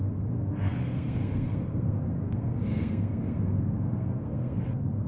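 A man breathing audibly through several long, hissy breaths while stretching, over a steady low hum.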